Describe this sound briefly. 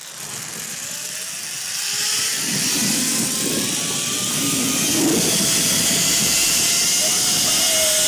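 Zip line trolley pulley running along the steel cable, a whine rising slowly in pitch as it picks up speed, with wind rushing over the microphone.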